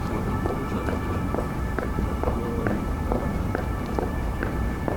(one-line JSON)
{"title": "Berlin: Vermessungspunkt Friedelstraße / Maybachufer - Klangvermessung Kreuzkölln ::: 20.03.2011 ::: 04:28", "date": "2011-03-20 04:28:00", "latitude": "52.49", "longitude": "13.43", "altitude": "39", "timezone": "Europe/Berlin"}